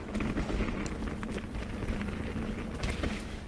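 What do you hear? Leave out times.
Mountain bike riding a rough dirt trail: tyre noise and the rattle of the bike over the ground, with wind buffeting the action-camera microphone.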